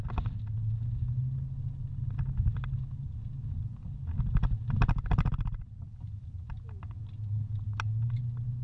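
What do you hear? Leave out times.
Vehicle driving slowly over a rough dirt road: a steady low engine and road rumble with frequent knocks and rattles as it jolts over bumps, heard from inside the cabin.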